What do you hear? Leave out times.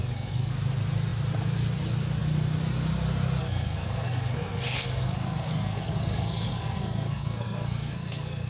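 Steady, high-pitched drone of insects.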